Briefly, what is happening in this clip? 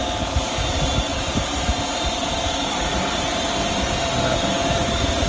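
Automatic rollover car wash machinery running on a car.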